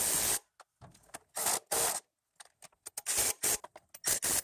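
Cordless drill with a socket extension driving engine bolts, its motor running in about five short bursts: one of about half a second at the start, then shorter runs.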